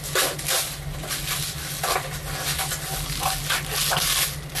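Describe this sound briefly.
Clear plastic packaging wrap being cut with scissors and pulled apart, crinkling and tearing in irregular short rustles with scattered snips.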